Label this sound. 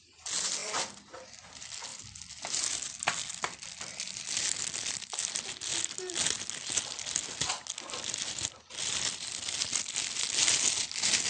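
crinkling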